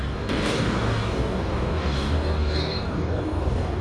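Busy street traffic noise: a steady low rumble with a couple of sharp clicks about half a second in.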